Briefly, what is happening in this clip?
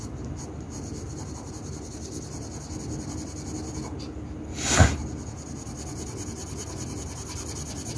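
Shading pencil strokes on paper: faint, scratchy back-and-forth scribbling that comes and goes in patches.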